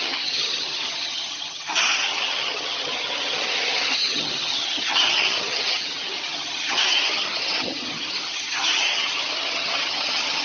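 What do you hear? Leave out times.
Carpet-cleaning extraction wand spraying cleaning solution into the carpet and vacuuming it back up. The suction hiss is steady.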